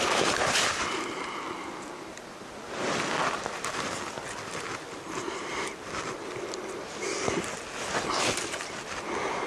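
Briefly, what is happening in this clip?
Intermittent rustling and scuffing of footsteps and clothing in dry leaf litter and brush at the foot of a tree, with scattered short scrapes.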